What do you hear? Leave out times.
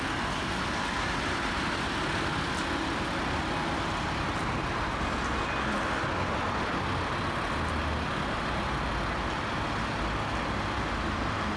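City street traffic: a steady wash of passing cars and buses that grows gradually louder.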